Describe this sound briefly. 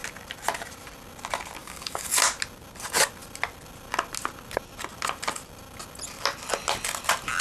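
Torn cardboard and paper being handled and set down on a table: irregular rustling and crinkling with scattered short taps and clicks.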